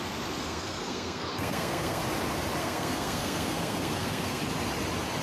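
Steady rush of white water from a small cascade of a desert river tumbling over rocks.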